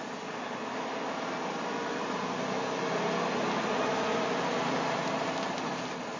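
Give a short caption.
Semi-truck cruising down the highway, heard from inside the cab: a steady engine drone with road noise whose pitch drifts slowly.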